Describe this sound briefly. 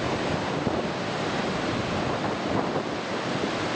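Steady rushing of wind and sea waves, with wind buffeting the microphone.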